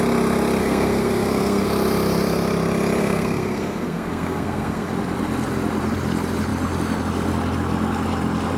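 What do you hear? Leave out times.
Motorboat engines running on the river.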